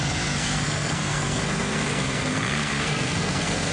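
Off-road engines running steadily, with one engine's pitch rising and falling a few times about halfway through, fitting a four-wheeler ATV revving as it powers across a shallow mud puddle.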